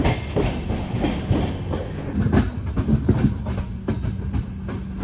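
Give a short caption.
Passenger train coach rolling out of a station at low speed, heard from its open doorway: a steady rumble with irregular clicks and clacks of the wheels over the rails.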